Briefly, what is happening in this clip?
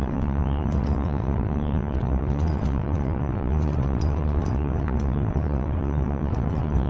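Steady low rumble of wind on the microphone, with a few faint clicks.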